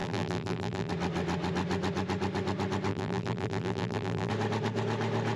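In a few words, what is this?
tractor engine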